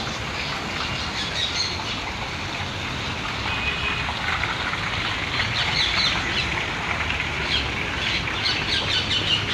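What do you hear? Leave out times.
A chorus of many caged birds chirping and calling at once, short overlapping calls throughout.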